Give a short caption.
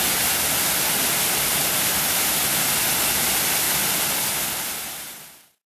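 Small waterfall of a mountain stream pouring over a stone weir.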